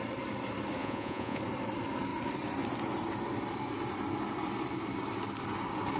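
Shami kebab patties sizzling in shallow oil on a tawa over a gas burner, with the burner's flame making a steady rumble underneath.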